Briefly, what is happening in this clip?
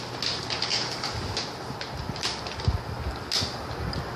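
Plastic snack pouch crinkling and crackling as it is torn open and handled, in short irregular crackles.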